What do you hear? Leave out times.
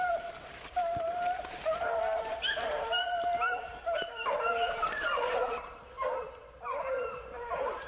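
A pack of rabbit hounds baying in full cry while running a rabbit, with long drawn-out calls overlapping one another.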